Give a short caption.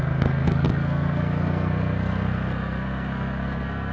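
Honda Varadero XL1000's V-twin engine running under way, its pitch and level stepping up and down with throttle and gear changes.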